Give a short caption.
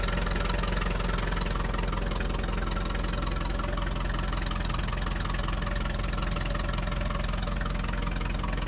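A vintage tractor engine runs steadily, heard close up while it tows a trailed disc harrow.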